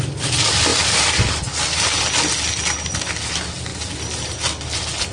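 Aluminium foil crinkling and crackling as it is folded and pressed around a metal cake ring, in uneven bursts of rustle.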